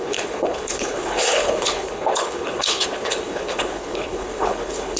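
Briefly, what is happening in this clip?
A person eating seafood close to the microphone: chewing and biting, with many irregular sharp clicks and crackles.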